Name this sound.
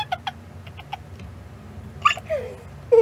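laughter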